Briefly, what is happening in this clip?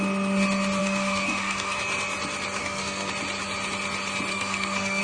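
Milking machine's vacuum pump running with a steady motor hum and hiss.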